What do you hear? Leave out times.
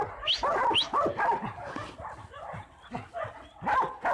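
Young dogs barking rapidly and repeatedly as they bay a penned hog.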